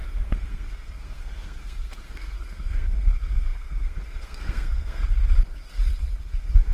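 Wind buffeting the microphone in a gusty rumble, over the rush of a shallow river. A light knock comes about half a second in.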